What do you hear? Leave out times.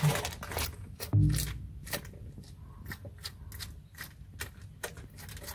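Bearded dragon biting and chewing a hornworm pupa: a run of sharp crackling crunches and clicks.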